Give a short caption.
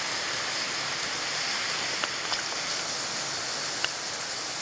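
Steady rush of a waterfall and its stream of falling water.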